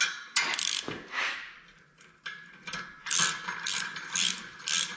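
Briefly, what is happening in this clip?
Socket ratchet wrench clicking as a bolt is tightened.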